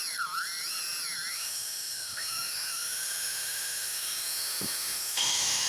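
Electric hand drill whining as a 5.0 mm bit cuts into a coil glued into a bolt hole in a motorcycle engine's aluminium cylinder head. The pitch wavers under load for the first few seconds, then steadies, and the sound gets louder about five seconds in.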